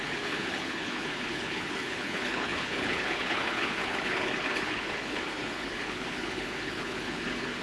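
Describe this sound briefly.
Red-date (jujube) washing and air-drying line running steadily: water spraying from the washer's spray bars and motor-driven centrifugal blower fans blowing air over the conveyor. It makes a continuous loud noise with a few faint steady whining tones over it.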